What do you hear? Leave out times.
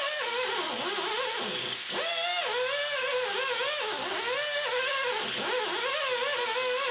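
Air-powered rotary wire brush on a die grinder scrubbing flux off nickel welds in a cast-iron cylinder head. Its whine rises and falls as the brush is pressed into the metal and eased off, over a steady air hiss.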